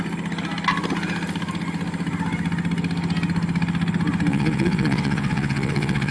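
A small engine running steadily with a low, evenly pulsing hum, under faint voices; a short click about a second in.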